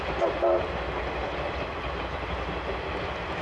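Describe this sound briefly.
C58 steam locomotive hauling a train at a distance, a steady running noise under everything.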